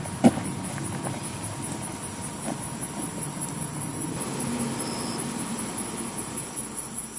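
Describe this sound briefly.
Insects chirping in a steady pulsing rhythm.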